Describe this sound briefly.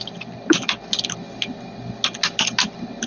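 Computer keyboard typing.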